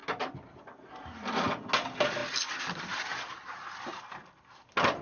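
Manual sheet-metal finger brake being worked to fold 5052 aluminium sheet: metal clicks, then a long scraping rub as the bending leaf swings up, and one loud clank about five seconds in.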